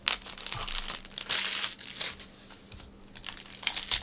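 Foil wrapper of a Bowman's Best baseball card pack crinkling and tearing as it is opened by hand, in a few bursts, loudest from about one and a half to two and a half seconds in.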